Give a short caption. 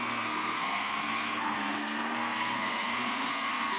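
Several drift cars' engines revving up and down over and over as they slide sideways around the track, with a constant hiss of tyres skidding and squealing.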